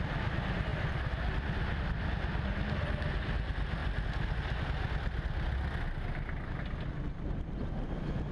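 Kymco Venox 250 motorcycle's V-twin engine running steadily at low city speed, with wind rumbling on the helmet-mounted camera's microphone.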